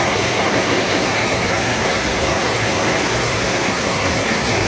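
Stream water rushing over rocks and small cascades, a steady even rush.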